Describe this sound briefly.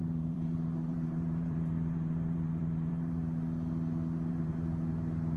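Saab 340's twin GE CT7 turboprop engines and propellers heard inside the passenger cabin: a steady, even drone with a constant low propeller hum.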